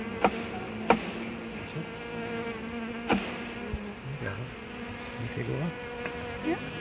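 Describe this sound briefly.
A swarm of honey bees buzzing steadily in a nucleus box, packed thick on the comb and branches, with a few sharp knocks as the box and branches are handled.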